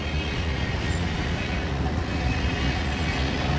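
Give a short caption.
Steady outdoor background noise: a rushing hiss over a low rumble.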